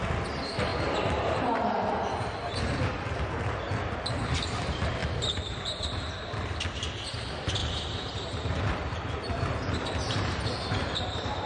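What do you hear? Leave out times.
A basketball bouncing on a hardwood gym court.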